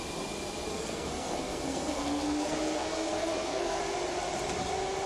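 81-71 metro train standing at the platform with its doors open, its on-board machinery whining over a low rumble, two tones slowly rising in pitch.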